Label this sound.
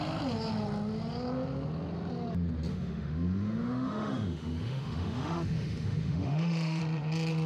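race car engine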